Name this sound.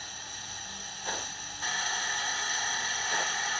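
model locomotive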